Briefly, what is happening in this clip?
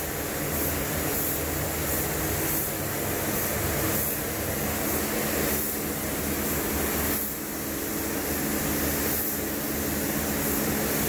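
Paint spray gun hissing as paint is sprayed onto a car body, over the steady drone of the paint booth's ventilation.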